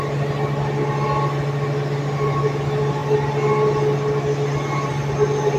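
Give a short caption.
Overhead rail-mounted compost turner's electric drive motor and gearbox running: a steady low hum with fainter steady whining tones above it.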